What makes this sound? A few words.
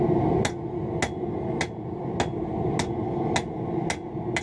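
hammer on anvil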